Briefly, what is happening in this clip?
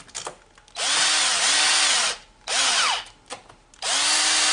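Cordless drill-driver running in three bursts as it drives the four bolts of a bicycle stem's handlebar faceplate. The motor whine rises in pitch with each trigger pull and falls away as it stops, with a few light clicks in the pauses.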